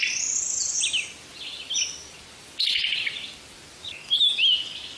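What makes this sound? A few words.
songbird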